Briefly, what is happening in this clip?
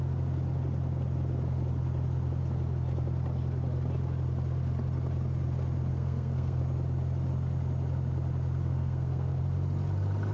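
Cessna 172's piston engine and propeller droning steadily, heard from inside the cabin.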